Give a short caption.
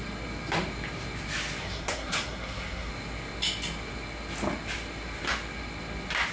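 Several short, sharp clicks and knocks at irregular intervals as welding cables, an electrode holder and a ground clamp are handled and set down on a concrete floor, over a steady low hum.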